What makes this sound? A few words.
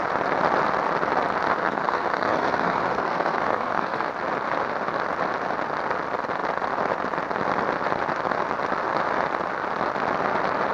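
rain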